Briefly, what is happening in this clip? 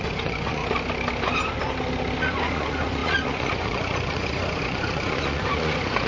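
Track-Marshall crawler tractor's diesel engine running steadily, its note shifting a little now and then.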